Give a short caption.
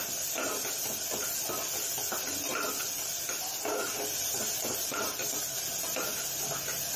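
Chopped onion sizzling in hot oil in an aluminium pressure cooker, while a metal spoon stirs it, scraping and clinking against the pot at an uneven pace.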